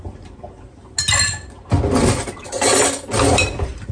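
A metal spoon clinking and scraping against a glass mixing bowl while stirring a chopped salad with dressing. There is a sharp clink a little over a second in, a couple of seconds of stirring, and a last click near the end.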